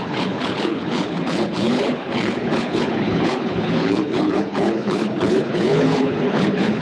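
Monster truck engines revving hard, supercharged big-block V8s whose pitch rises and falls again and again, more than one engine overlapping, over a dense wash of arena noise.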